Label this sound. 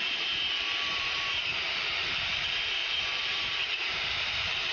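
angle grinder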